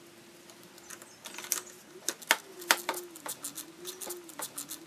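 Small socket ratchet clicking in short irregular runs as the negative battery terminal clamp is tightened onto the battery post, starting about one and a half seconds in. A faint steady hum lies underneath.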